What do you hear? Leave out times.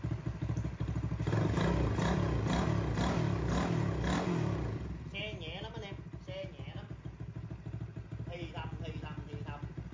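Honda CD50 motorcycle with a Honda Alpha single-cylinder four-stroke engine running on its stand at a raised idle.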